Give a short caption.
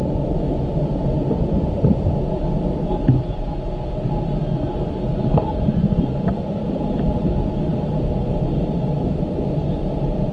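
Steady, muffled low rumbling noise with almost nothing above the low range and a few faint knocks: a faulty audio recording rather than clear match sound.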